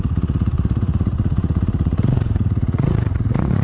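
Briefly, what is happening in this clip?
KTM 450 EXC Six Days single-cylinder four-stroke engine, fuel-injected, running through an Akrapovic silencer.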